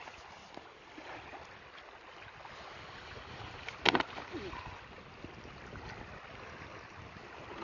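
Light wind and small waves lapping on a sandy shore, with one sudden loud thump about four seconds in.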